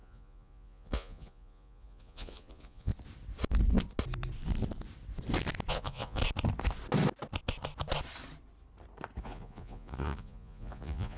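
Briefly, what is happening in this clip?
Close handling noise of a microphone on a boom arm: many irregular sharp clicks and knocks with rubbing between them as the mic and arm are gripped and adjusted.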